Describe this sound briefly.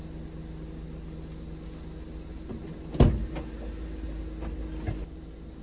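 A vehicle engine idling with a steady low hum, heard from inside the cab.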